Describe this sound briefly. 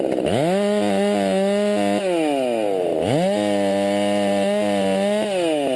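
Walkerized Husqvarna 390 XP two-stroke chainsaw bucking arbutus limbs: the engine runs at high revs.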